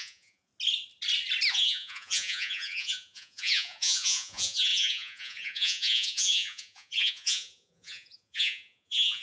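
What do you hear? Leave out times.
Budgies chirping and squawking in short calls, on and off.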